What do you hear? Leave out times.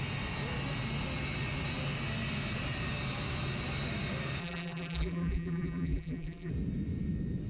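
Jet engine of a jet-powered Chevy pickup truck running at full noise with a steady turbine whine.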